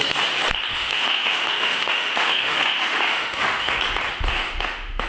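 Audience applauding: a dense spread of hand claps that dies away about five seconds in.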